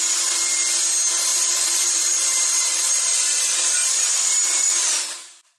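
Table saw ripping a three-quarter-inch board lengthwise: a steady blade whine over the hiss of the cut. The whine dips in pitch about four and a half seconds in and the sound fades out.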